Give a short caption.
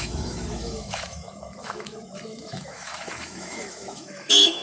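A vehicle horn giving three short toots.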